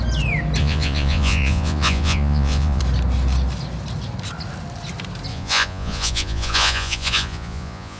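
Knife blade chopping into soil and the base of a bamboo shoot: a run of sharp knocks, the loudest about five and a half and six and a half seconds in. A bird chirps a few falling notes near the start.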